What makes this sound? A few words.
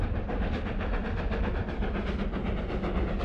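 steam train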